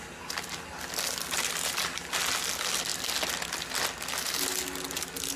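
Thin plastic packaging crinkling and crackling as it is handled, in a dense irregular run of crackles that grows busier about a second in.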